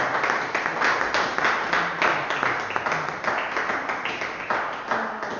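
Church congregation clapping together in a steady rhythm, about three claps a second, with voices mixed in; the clapping dies away near the end.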